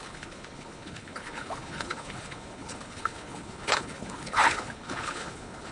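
Nylon fishing handline being hauled in by hand over the side of an outrigger canoe: a few small ticks, then two louder short swishes about three and a half and four and a half seconds in, over a faint steady hiss.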